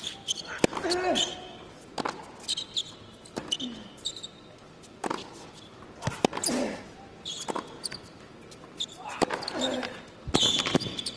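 Tennis rally on a hard court: the ball is struck back and forth with sharp racket hits about every second and a half, and the players grunt with their shots.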